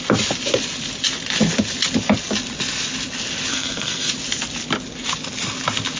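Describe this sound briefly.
Clear plastic packing being crinkled and handled by hand as a small item is wrapped, with scattered light taps and knocks on a countertop.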